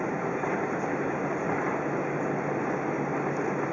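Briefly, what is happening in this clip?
Steady cabin noise of an Airbus A320 taxiing: the jet engines running at low taxi thrust with the rumble of the airframe rolling, under a constant low hum.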